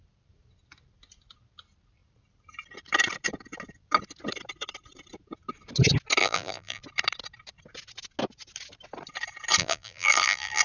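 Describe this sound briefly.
Irregular light metallic clicks, clinks and taps of the oil filter housing and its bolts being handled and fitted by hand on an M272 Mercedes V6 engine.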